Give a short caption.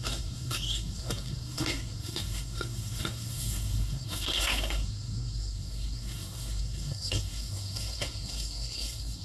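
Insects, most likely crickets, keeping up a steady high-pitched chirring.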